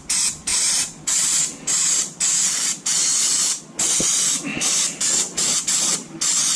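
Aerosol can of electrical cleaner and lubricant sprayed in about a dozen short hissing bursts with brief gaps between them.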